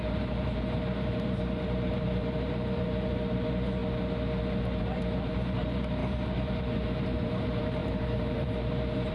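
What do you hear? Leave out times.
Steady cabin noise of an Embraer 175 taxiing, heard from a seat behind the wing: its twin jet engines running at low taxi thrust with an even rushing hum and two steady mid-pitched tones.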